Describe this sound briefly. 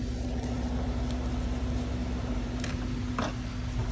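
Steady low mechanical hum with a constant tone, likely workshop machinery.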